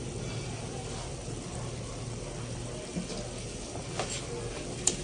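Beef papaitan broth at a rolling boil in a stainless steel pot, bubbling steadily. Two sharp clicks come near the end.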